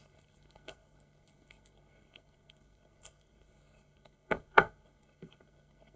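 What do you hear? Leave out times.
A person chewing and biting mutton biryani and fried fish spring rolls eaten by hand, close to the microphone, with scattered crunches and mouth clicks.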